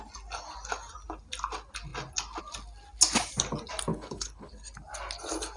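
Close-up eating sounds from hands-on eating: chewing, lip smacks and finger licking, with fingers rubbing rice and curry off the plates. Short, irregular clicks and smacks, a loud cluster about halfway through.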